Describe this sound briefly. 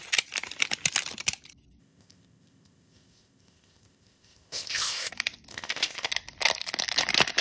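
Printed plastic film wrapping on an L.O.L. Surprise ball being picked at and peeled off, crinkling and tearing in close bursts.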